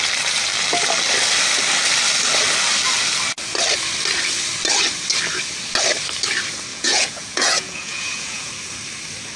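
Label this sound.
frying food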